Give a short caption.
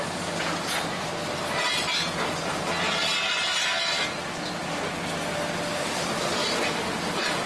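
Hydraulic excavator engine running steadily while its concrete-crusher jaws bite into a reinforced-concrete wall, with several short bursts of crunching, cracking concrete.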